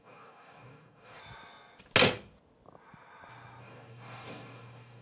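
A single sudden, loud, sharp sound a little under two seconds in, dying away quickly, between fainter soft sounds. A faint low hum starts about a second later.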